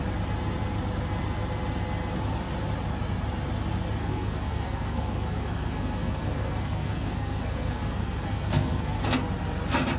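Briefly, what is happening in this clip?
A 2009 McCormick C105 tractor's 98.6 hp Perkins diesel engine running steadily while the front loader is raised and lowered.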